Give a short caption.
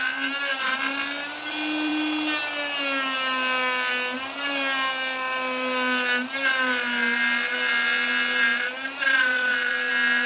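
Ryobi router running at speed while its bit cuts the edge of a pine clock blank, a steady high whine with many overtones. Its pitch dips and recovers slightly again and again as the cutter bites into the wood.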